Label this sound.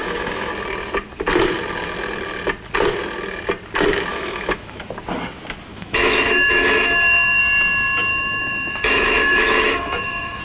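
telephone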